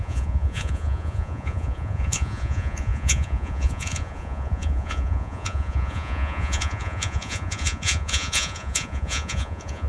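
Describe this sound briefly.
Small metallic clicks and clinks of an open-end spanner, bolt and nut against a steel fence-post clip as the nut is fitted and tightened.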